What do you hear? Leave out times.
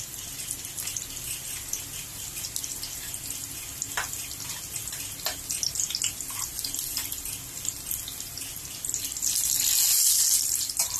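Oil sizzling and crackling in a frying pan as dried squid and eggplant fry, with scattered pops and the light clicks of metal tongs turning the pieces.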